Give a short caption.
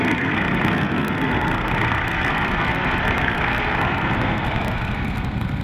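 Steady, loud jet noise from an F-35B's F135 engine and shaft-driven lift fan while the jet hovers and comes down in a vertical landing.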